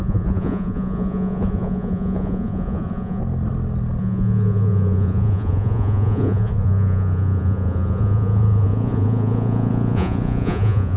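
Motorcycle engine running steadily at highway cruising speed, heard from an on-board camera, with a steady hiss over it. A few sharp clicks come about nine and a half seconds in.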